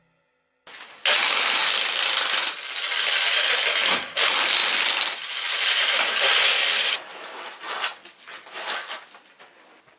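Handheld demolition hammer chiselling through a concrete stemwall footing to punch a pipe chase, running loud in stretches of a second or more with short pauses between. From about seven seconds in it gives way to scattered lighter knocks and clinks.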